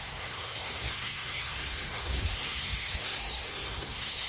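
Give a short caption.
Loud, steady hissing machine noise with a wavering tone and a few low knocks.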